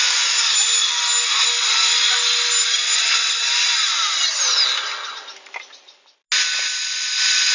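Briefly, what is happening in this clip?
Portable jobsite table saw ripping plywood: a steady, loud whine of the blade cutting.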